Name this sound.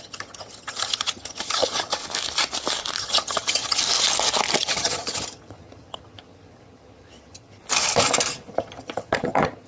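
foil wrapper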